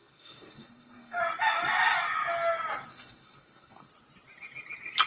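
A rooster crowing once, a single long call of nearly two seconds, with short high bird chirps before and after it and a fast high trill near the end.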